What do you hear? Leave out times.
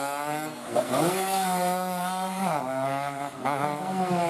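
Underbone road-racing motorcycles running hard, their engines repeatedly revving up and dropping back as they shift and pass, with several bikes audible at once at times.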